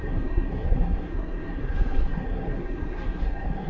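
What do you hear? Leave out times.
Akechi 100-series diesel railcar (Niigata DMF13HZ engine, TACN-22-1601 transmission) running downhill at a steady speed with its converter brake (hydraulic retarder) held on. A steady whine sits over the rumble of the wheels on the rails, heard inside the car.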